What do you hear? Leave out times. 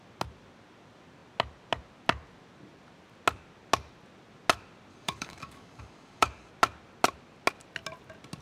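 Sharp wooden knocks of thin kindling being split on a wooden chopping stump.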